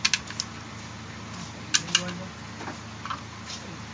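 Sharp metallic clicks of a socket wrench on a long extension working bolts in the bottom end of a Nissan MR18 engine: three quick clicks near the start and two more about two seconds in, over a steady low hum.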